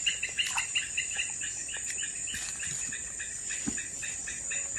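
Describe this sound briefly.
Insects chirping in dense riverside forest: a fast, even pulsing trill over a steady high-pitched whine.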